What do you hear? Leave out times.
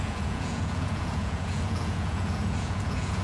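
Steady low rumble of a bus's engine and tyres at motorway speed, heard from inside the passenger cabin.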